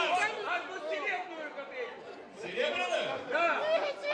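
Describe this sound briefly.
Speech only: men talking over one another, one of them into a handheld microphone, with no other sound standing out.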